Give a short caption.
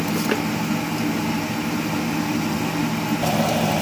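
Steady motor hum of a kitchen appliance running, with a few light metallic clinks from tongs and a ladle against a steel tray and stockpot as vegetables are added and stirred.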